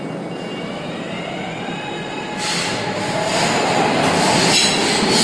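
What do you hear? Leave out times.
SEPTA Market-Frankford Line M-4 subway train pulling out of an underground station. Its electric motors whine rising in pitch as it starts.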